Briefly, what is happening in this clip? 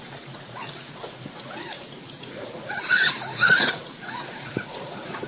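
Axial Wraith RC crawler's electric drivetrain squealing in short bursts as it crawls slowly over rocks.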